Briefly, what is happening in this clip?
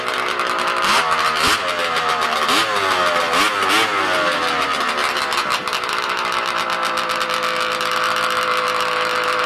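Ski-Doo snowmobile's two-stroke engine warming up, its throttle blipped over and over so that the revs rise and fall back each time.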